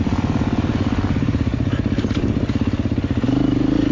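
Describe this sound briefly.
Off-road motorcycle engine working hard on a trail, the revs rising and falling again and again as the throttle is opened and closed.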